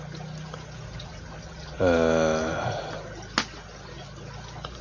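Bench work on a phone: a short vocal sound from a person about two seconds in, then a single sharp click about a second later, over a steady low hum.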